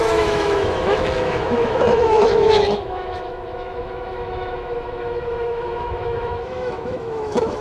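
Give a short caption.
Turismo Carretera race car engines running hard on track, their pitch sliding down and climbing again as the cars lift, shift and accelerate.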